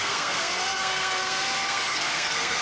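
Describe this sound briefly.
Trophy truck's V8 engine at racing speed, heard from inside the cab, its pitch climbing and dropping again and again as the driver works the throttle through the gears.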